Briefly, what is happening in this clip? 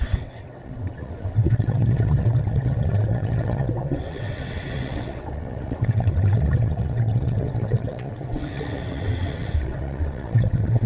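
Scuba diver breathing through a regulator underwater, heard through the camera housing.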